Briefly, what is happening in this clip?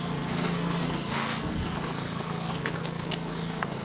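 Water rushing and lapping around a bamboo raft on a fast river, with scattered light knocks and a steady low hum underneath.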